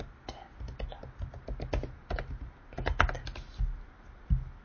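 Typing on a computer keyboard: a quick, uneven run of key clicks for about four seconds, then one separate click.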